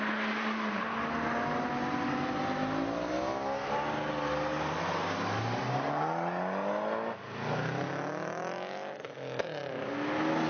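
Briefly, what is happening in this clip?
High-performance car engines accelerating hard, one pass after another: the pitch climbs through each gear and drops at every upshift. Several abrupt cuts separate the passes, one of them a Porsche 911 Carrera pulling away.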